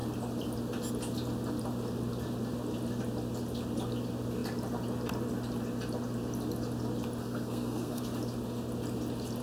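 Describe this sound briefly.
Aquarium filter running in a turtle tank: a steady low hum with water trickling and dripping, many small drips and bubble ticks scattered throughout.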